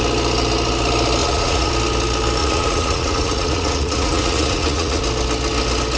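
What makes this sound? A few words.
wood lathe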